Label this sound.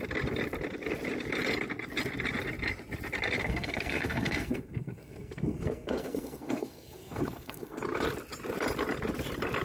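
cart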